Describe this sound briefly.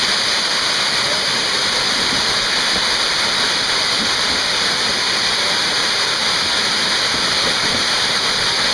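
Steady rush of water falling and running beneath the ice of a partly frozen waterfall, an even hiss with no breaks.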